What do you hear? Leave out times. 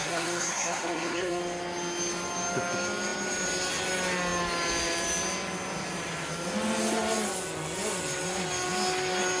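Electric motor and propeller of a model aircraft, a steady droning whine in flight.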